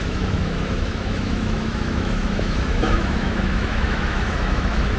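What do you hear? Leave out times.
Street ambience: steady road traffic noise from passing cars, with no single event standing out.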